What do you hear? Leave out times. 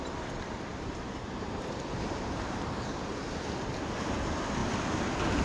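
Ocean surf washing in and breaking over rocks at the waterline, a steady rushing that swells louder a few times as bigger waves come in.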